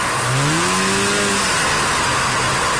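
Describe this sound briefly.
1977 Arctic Cat Panther 5000 snowmobile's two-stroke engine running on the move under a loud, steady rush of noise.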